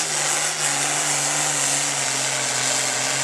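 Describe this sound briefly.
Diesel engine of an International Harvester altered farm stock pulling tractor running flat out under load as it drags the weight-transfer sled, loud and steady.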